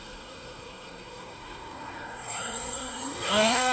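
Foamboard RC delta plane's electric motor and propeller whining as it flies past: a steady tone slides slowly lower, then about three seconds in sweeps sharply up in pitch and grows louder.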